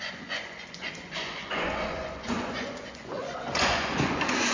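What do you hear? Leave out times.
Footsteps and small knocks of someone walking through a barn.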